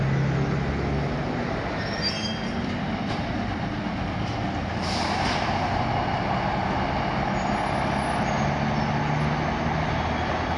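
Fire trucks' diesel engines running in the station bay, a steady low drone, with a short hiss of air about five seconds in.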